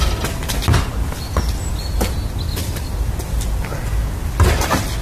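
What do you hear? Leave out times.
A basketball on an asphalt court.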